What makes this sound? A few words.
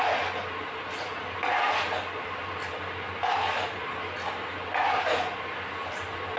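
spoon stirring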